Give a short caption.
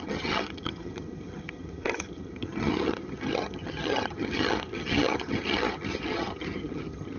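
Close-miked biting and chewing of chunks of Argo cornstarch: a string of short, dry crunches.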